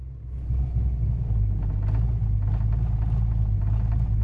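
Big-cammed Ford small-block V8 on Holley Terminator X fuel injection idling with the AOD automatic in drive. It is a little quieter for the first second as the gear takes up, then holds a steady low idle of about 900 rpm without stalling.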